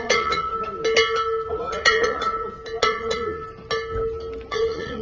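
Large bells on a wrestling camel's decorated saddle gear clanking in time with its walk, struck in pairs about once a second with a ring that carries on between strikes.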